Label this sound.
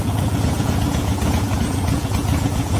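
motorcycle engine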